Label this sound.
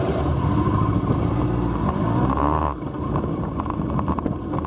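motorcycle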